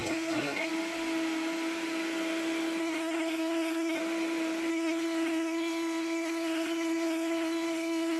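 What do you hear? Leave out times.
Deep 'Drink Machine' high-performance commercial blender running at full speed with a steady whine, crushing banana and chocolate pieces.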